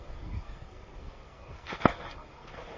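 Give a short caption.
Spectators at a youth baseball game, chattering and calling faintly.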